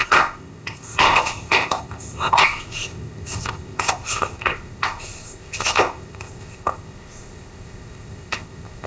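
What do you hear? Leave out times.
Chocolate-coated crackers being set down and slid into place on a plate by hand: scattered light clicks and taps of the crackers against each other and the plate, with some soft rubbing.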